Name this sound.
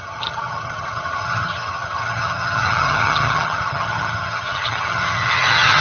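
aircraft engine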